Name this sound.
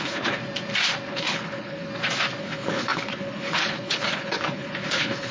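paper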